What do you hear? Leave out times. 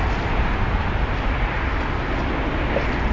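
Steady rush of passing highway traffic, with a low rumble of wind on the microphone underneath.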